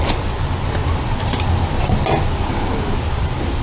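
Scissors snipping die-cut cardstock: a few faint snips, and one sharper snip a little past two seconds in, over a steady low hum.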